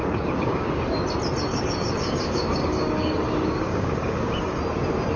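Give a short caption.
Steady, distant rumble of a taxiing Airbus A350-900's Rolls-Royce Trent XWB engines at low taxi power, heard as an even noise across the airfield.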